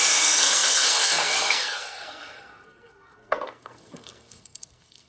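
DeWalt sliding compound miter saw cutting through a pressure-treated 1x8 board, then the blade spinning down with a falling whine after the cut, dying away about two and a half seconds in. A sharp knock follows near three and a half seconds in.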